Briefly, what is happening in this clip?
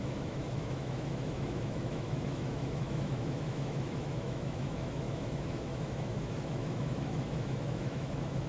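A steady low mechanical drone that runs on without change.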